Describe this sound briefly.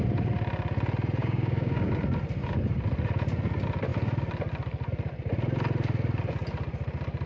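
Small motorcycle engine running while riding along a dirt track.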